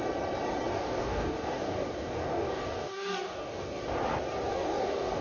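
A faint, steady low rumble of outdoor background noise, with a brief dropout about three seconds in.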